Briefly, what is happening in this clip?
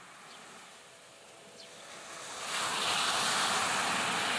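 Ocean surf washing onto a beach.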